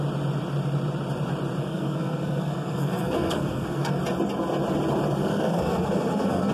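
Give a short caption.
Case 580ST backhoe loader's diesel engine running steadily as the machine works its front loader bucket into a gravel pile.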